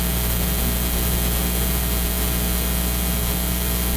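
Steady low mains hum with a faint hiss over it, unchanging throughout.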